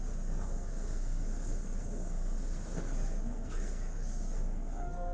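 Seibu 2000 series electric train standing at a station, heard from inside the car: a steady hum and rush of the car's running equipment with faint passenger voices. Near the end a short tune of held notes begins to play.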